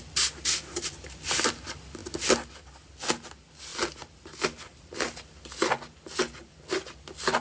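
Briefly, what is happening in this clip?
Slime being squeezed, torn and pressed by hand.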